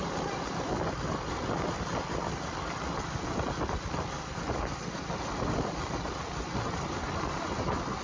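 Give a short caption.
Wind buffeting the microphone while moving along, a dense steady rumble with constant flutter, over the low running of a vehicle's engine.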